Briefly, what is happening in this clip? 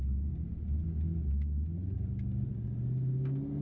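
Carbureted Ford 302 V8 of a 1995 Mustang GT heard from inside the cabin as the car pulls away and accelerates.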